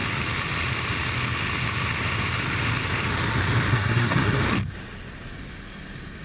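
Loud rush of slipstream and aircraft engine at a jump plane's open door, over a low steady engine drone. About four and a half seconds in it cuts abruptly to the quieter engine drone heard inside the cabin.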